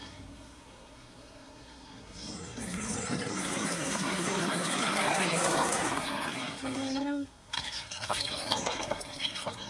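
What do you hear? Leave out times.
Homebuilt wooden tank driving over grass: its twin NPC Black Max electric drive motors hum steadily and the wooden-slat tracks rattle.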